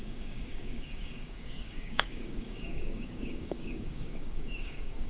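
One sharp click about two seconds in, a golf club striking the ball on a short chip shot, over birds chirping and a steady low outdoor rumble.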